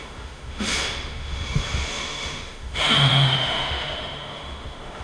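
A man breathing out heavily through the nose, twice: softly about a second in, then harder about three seconds in with a short low hum. A faint high ringing tone dies away after the second breath.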